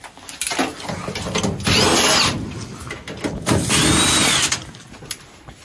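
Cordless drill spinning a sheet-metal screw on a furnace panel in two short bursts, the second with a whine that rises and falls as the motor speeds up and slows.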